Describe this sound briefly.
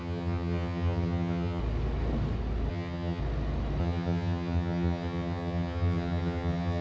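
Caterpillar 140H motor grader's diesel engine running loud and steady as the grader works close by, its blade pushing gravel sub base.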